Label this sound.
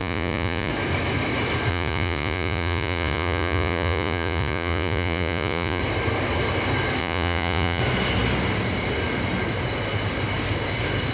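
diesel train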